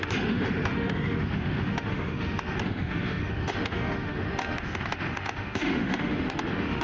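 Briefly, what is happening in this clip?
Fireworks display: a continuous barrage of aerial shells bursting, many sharp pops and cracks close together over a constant low rumble.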